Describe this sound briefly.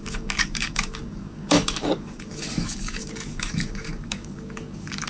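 Small screwdriver backing stiff T8 Torx screws out of a Mac mini hard drive's mounting bracket: scattered small clicks, scrapes and creaks of the driver and the bracket being handled, with a few sharper knocks now and then.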